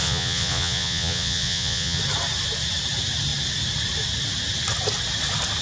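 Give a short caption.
Steady high-pitched drone of insects over a low rumble.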